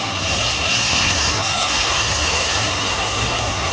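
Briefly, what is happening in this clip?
Boeing 737-800's CFM56-7B jet engines running at taxi power with a steady high whine.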